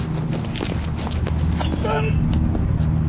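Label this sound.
footsteps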